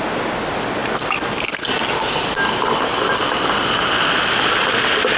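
Coca-Cola poured from a 500 ml plastic bottle into a glass. A few splashes come about half a second in as the pour starts, then a steady fizzing hiss builds as the carbonated cola foams up in the glass.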